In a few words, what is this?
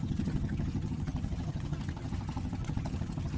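engine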